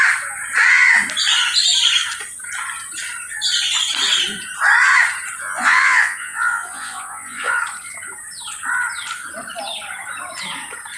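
Crows cawing: two loud caws about a second apart, then another pair about five seconds later, with fainter bird calls and quick falling chirps in between.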